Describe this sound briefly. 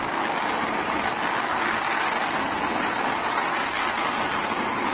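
Handheld propane torch flame hissing steadily while it is swept over a wet epoxy coat to pop surface bubbles.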